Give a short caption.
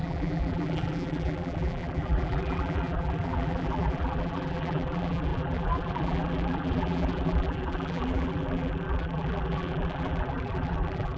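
Road traffic heard from a moving motorcycle on city streets: a steady low rumble of engines and road noise.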